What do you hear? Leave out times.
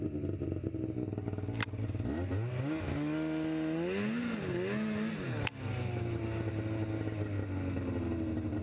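1997 Polaris RMK 700 snowmobile's two-stroke triple engine running under way. It revs up and drops back several times as the sled is ridden to test its freshly repaired brakes.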